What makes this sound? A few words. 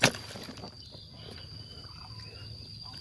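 insects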